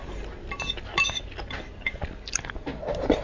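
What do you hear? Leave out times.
A person eating spicy instant noodles close to the microphone: slurping and chewing, with many sharp clicks of chopsticks against the bowl.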